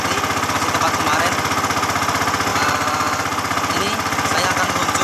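Small boat engine running steadily at cruising speed, with a rapid, even firing beat. A man's voice is partly drowned beneath it.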